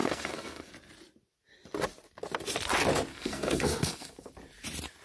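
Steady rushing noise that fades and breaks off about one and a half seconds in, then irregular crunching steps on packed, icy snow with a few heavier thumps.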